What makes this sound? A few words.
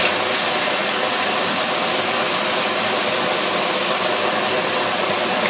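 deep frying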